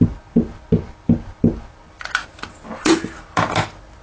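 An ink pad tapped onto a clear stamp on an acrylic block, six soft thuds about three a second; then a few sharper clacks as the acrylic block is handled, the loudest about three seconds in.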